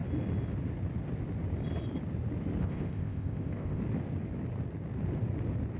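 Motorcycle being ridden at about 60 km/h: a steady rumble of engine, tyre and wind noise buffeting the microphone.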